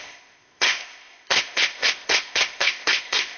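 Mossberg 715T semi-automatic .22 LR rifle firing ten shots: two single shots about a second apart, then eight in quick succession at about four a second, each followed by a short echo.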